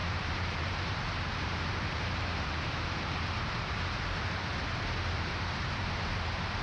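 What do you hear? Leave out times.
A Cessna 140A's four-cylinder Continental engine and propeller droning steadily in flight, under a heavy rush of wind noise. The engine has a new cylinder being broken in.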